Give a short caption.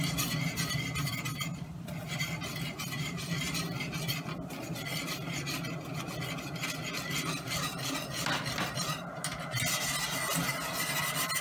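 Wire whisk stirring sugar into boiling juice in a stainless steel saucepan: a steady, rhythmic scraping and rattling of the wires against the pan.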